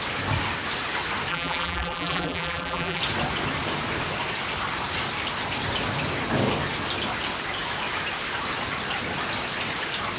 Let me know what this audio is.
Soundscapes > Nature
Thunder + Rain - Courtyard
There was a thunder storm with heavy rains. I recorded the best part in the courtyard. The storm is distant and the gutters full of flowing water. * No background noise. * No reverb nor echo. * Clean sound, close range. Recorded with Iphone or Thomann micro t.bone SC 420.
ambience, ambient, blast, bolt, detonation, downpour, field-recording, flash, gutter, heat, hot, lightning, nature, outburst, rain, raining, rolling-thunder, rumble, rumbling, shower, storm, summer, thunder, thunderbolt, thunder-storm, thunderstorm, water, weather